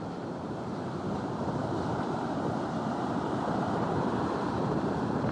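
Heavy storm surf whipped up by an approaching typhoon, breaking and rushing on a sandy beach, mixed with wind buffeting the microphone. The rush swells gradually louder.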